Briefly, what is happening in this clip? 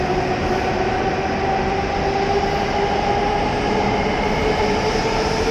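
W7 series Shinkansen accelerating out of the station past the platform. The electric traction motors' whine rises steadily in pitch over the rumble of the passing cars.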